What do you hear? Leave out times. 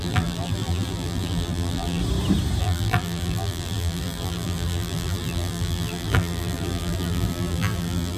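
Dumplings deep-frying in a wok of hot oil, a steady crackling sizzle over a constant low rumble.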